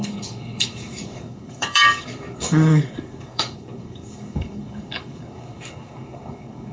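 Wooden spoon clicking and scraping in a glass food dish, then the dish set down on a table, with a loud ringing knock about two seconds in and scattered light clicks afterwards. There is a short vocal sound just after the knock.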